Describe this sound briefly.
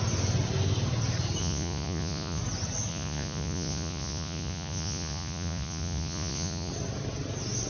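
Steady low hum of motor traffic.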